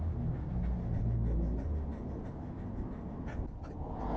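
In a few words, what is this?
wind noise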